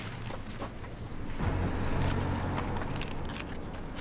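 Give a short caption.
Ornamental kale being worked by gloved hands: irregular crisp snaps and rustles as leaves are broken and stripped off the stems.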